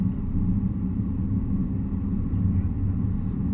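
Steady low drone of a Skoda Laura TDI cruising on the highway, its turbodiesel engine and tyre noise heard from inside the cabin.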